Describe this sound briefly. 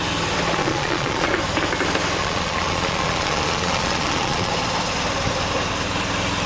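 Forklift engine running at a steady idle, with a few knocks as a large wooden crate is shifted on a steel flatbed trailer deck.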